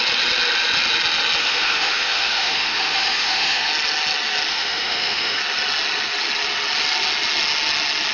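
Crab pot boat's engine and propeller heard underwater through a hydrophone: a loud, steady hiss with faint humming tones underneath.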